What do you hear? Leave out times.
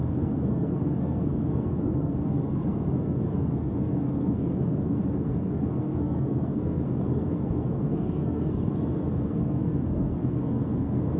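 Airliner cabin noise in flight: a steady low rumble that does not change.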